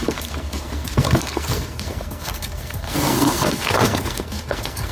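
Cardboard box and its cardboard insert being handled and lifted out: rubbing and scraping of cardboard with a few sharp knocks, the loudest about four seconds in.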